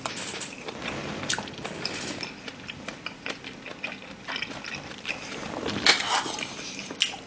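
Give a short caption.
Close-miked chewing of spoonfuls of fried rice and seafood rice: irregular wet mouth clicks and smacks, with a few louder sharp clicks now and then.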